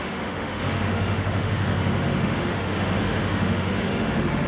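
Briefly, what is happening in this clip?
Small motor cruiser passing close on a canal.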